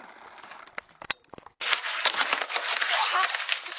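Skateboard on pavement: a few sharp knocks of the board, then, after a cut, a dense crackling clatter of hard wheels rolling over rough asphalt.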